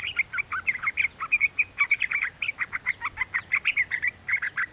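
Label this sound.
bulbul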